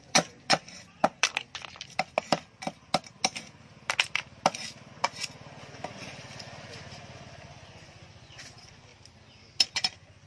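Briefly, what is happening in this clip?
Kitchen knife chopping down onto a wooden chopping block, cutting the tips off snail shells.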